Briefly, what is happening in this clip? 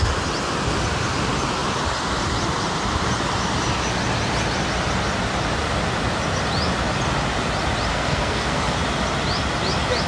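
Outdoor ambience.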